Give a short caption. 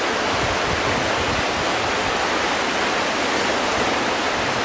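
Steady rushing of flowing water: an even, unbroken hiss with no changes.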